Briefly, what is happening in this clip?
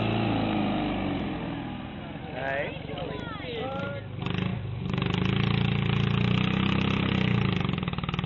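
A vehicle engine running close by and being revved up and down, loudest in two long stretches with a dip between them.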